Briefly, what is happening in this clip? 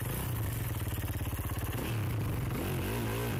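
Snowbike's dirt-bike engine running and revving up and down while the machine is bogged in deep snow.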